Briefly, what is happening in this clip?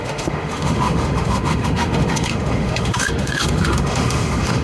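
Fingers picking and scraping marine growth (seaweed and shell debris) off a coated test plate lying on concrete.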